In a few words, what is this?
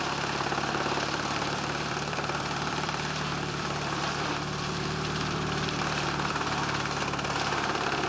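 wood chipper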